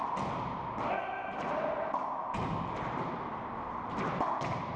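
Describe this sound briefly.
Racquetball rally in an enclosed court: repeated sharp cracks of the ball off racquet strings and the walls and floor, each ringing in the hollow court. Short squeaks of rubber-soled shoes on the hardwood floor come between the hits.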